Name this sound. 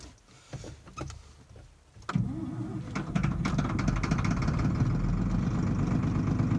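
tractor engine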